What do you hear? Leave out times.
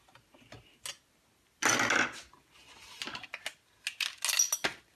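Small screws clicking faintly as they are fitted into a Husqvarna 181 chainsaw's body.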